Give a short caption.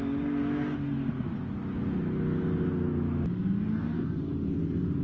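Drift car engine revving hard, the revs climbing and falling again and again with sudden drops, over the steady rush of tyres spinning and skidding sideways.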